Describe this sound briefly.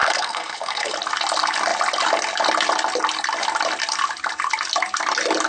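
A man urinating into a toilet bowl.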